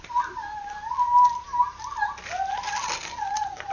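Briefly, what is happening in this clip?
A continuous high whistle-like tone wavering around one pitch.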